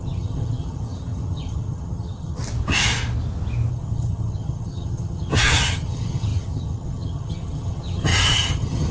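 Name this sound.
breathing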